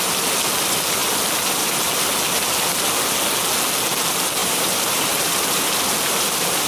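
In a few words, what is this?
rain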